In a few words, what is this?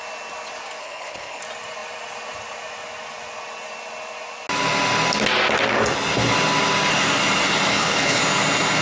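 heat gun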